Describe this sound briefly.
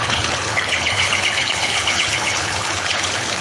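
Steady running water, like a small stream trickling over stones, with a few brief high chirps over it.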